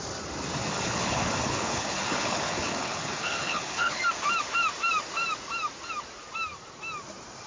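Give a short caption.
Ocean surf.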